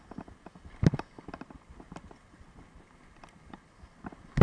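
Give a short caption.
Bicycle jolting over paving and bumps, its frame and handlebar-mounted gear rattling.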